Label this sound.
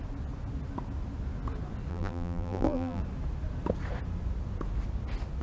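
tennis ball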